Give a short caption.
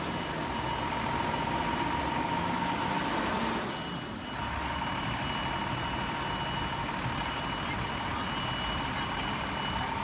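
Parked fire ladder truck's diesel engine idling.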